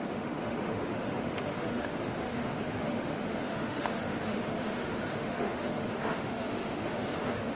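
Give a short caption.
Steady mechanical background rumble, like room ventilation or an air-conditioning unit. A few short clicks and crinkles of plastic food wrap being handled come through.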